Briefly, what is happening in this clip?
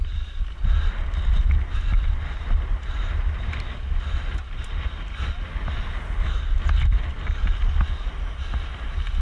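Wind buffeting an action camera's microphone on a mountain bike descending fast, a low rumble that surges and eases, over the rattle of tyres and bike on rough trail with scattered sharp knocks.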